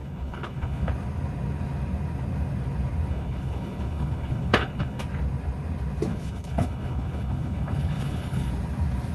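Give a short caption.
Steady low kitchen hum, with a few sharp knocks of a silicone spatula against a nonstick frying pan while a stir-fry is stirred.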